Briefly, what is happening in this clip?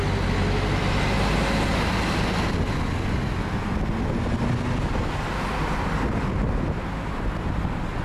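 Bus engine heard from inside the cabin, running with a steady low hum.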